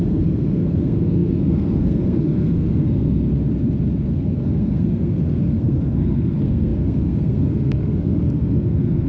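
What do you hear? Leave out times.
Boeing 737-800's CFM56-7B jet engines at takeoff thrust, heard inside the cabin over the wing.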